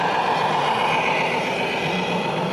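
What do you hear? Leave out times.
Radio-controlled Scania model truck running, a steady engine-like rumble over the din of a large hall.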